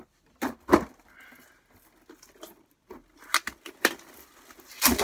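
Cardboard advent calendar box being picked up and handled, with several sharp knocks and scrapes against a surface.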